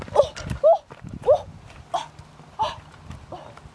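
A woman's short yelping cries, repeated about six times and growing fainter.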